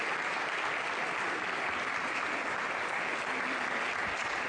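Applause from a small crowd, a steady dense clapping.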